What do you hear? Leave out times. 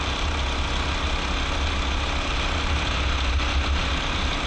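Off-road go-kart's small engine running under way through a belt-type torque converter, with a gusty low rumble of wind on the mounted microphone.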